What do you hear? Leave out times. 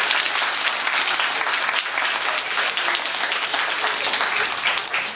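A hall full of schoolchildren and teachers applauding, a dense steady clapping.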